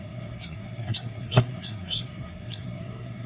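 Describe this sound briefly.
Newly hatched chicks peeping inside an egg incubator.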